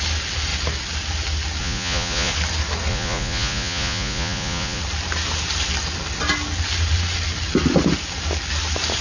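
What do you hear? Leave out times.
Lamb shoulder chops and bacon-wrapped pierogies sizzling on a charcoal grill grate over hot coals, a steady frying hiss.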